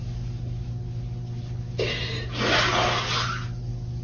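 A woman crying into a tissue: a sudden gasping breath about halfway through, then a longer noisy sniffling breath, over a steady low electrical hum.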